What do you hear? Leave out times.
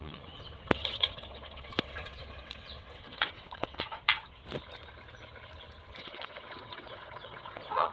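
Chickens clucking.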